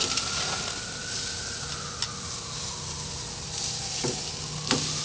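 Steaks and shrimp skewers sizzling on a grill grate over glowing coals, with a few sharp clicks of tongs against the grate.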